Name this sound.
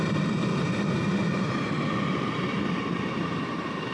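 propane burner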